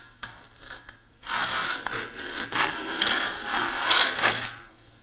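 Metal corner trowel scraping along wet plaster in a wall corner: a few short strokes, then one long continuous scrape that stops shortly before the end.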